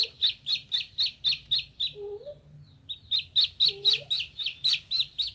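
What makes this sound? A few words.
duckling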